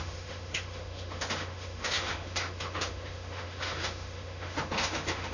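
Scattered light clicks, taps and rustles of a person moving about and handling things, over a steady low hum.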